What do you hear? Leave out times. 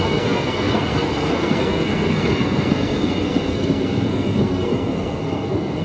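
Stadler GTW diesel multiple unit passing through at speed.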